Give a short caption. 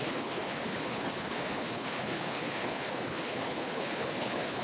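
White water of a rocky river rapid rushing over boulders: a steady, unbroken rush.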